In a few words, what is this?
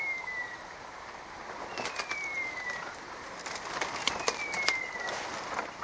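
whistle call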